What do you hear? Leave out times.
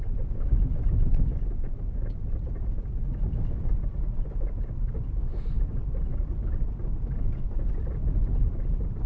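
Steady low rumble of a truck driving slowly on an icy, snow-covered road, engine and tyre noise heard from inside the cab.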